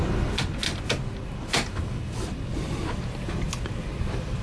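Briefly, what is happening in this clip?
A handful of short sharp clicks and knocks over steady background noise.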